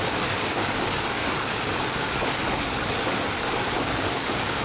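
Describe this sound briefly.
KiHa 38 diesel railcar heard from inside the car, right above its DMF13HS diesel engine: the engine runs steadily under the floor while the wheels clack over the rail joints.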